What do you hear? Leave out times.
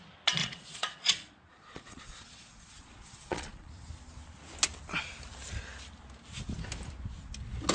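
Irregular metal clanks and knocks from a shop engine hoist and the Mk1 Volkswagen engine and transmission it holds as they are let down onto moving blankets.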